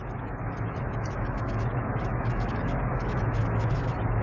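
A duster wiping a whiteboard in light scratchy strokes, heard over a louder steady low hum and rushing noise from a motor or engine.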